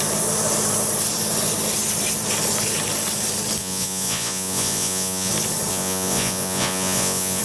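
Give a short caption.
High-pressure water jetting at about 4,000 PSI: a steady hiss of water spray from a Warthog sewer-jetting nozzle cutting through packed debris inside a clear 4-inch acrylic pipe. Underneath it, the jetting machine drones with a steady hum.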